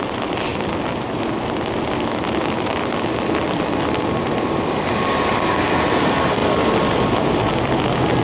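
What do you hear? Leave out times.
Steady rain falling on hard surfaces, a constant hiss with many small drop ticks.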